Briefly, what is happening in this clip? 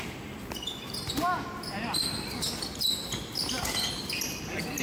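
A basketball bouncing and slapping on an outdoor concrete court during a game, in sharp irregular strikes, with players shouting to each other.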